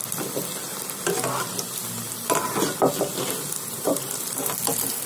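Aloo cutlets deep-frying in hot oil with a steady sizzle, golden brown and nearly done. A few light clicks come from a wire skimmer knocking the kadai as the cutlets are turned and lifted out.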